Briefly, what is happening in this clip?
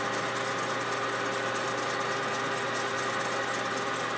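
Metal lathe running steadily with its chuck turning, milling a 1/4-inch keyway into a 1-inch shaft clamped on a tool-post jig. It is a constant hum with several steady pitched tones.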